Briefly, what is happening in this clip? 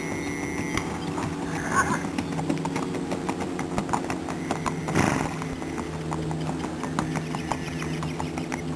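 Hoofbeats of a ridden Tennessee Walking Horse on a dirt track.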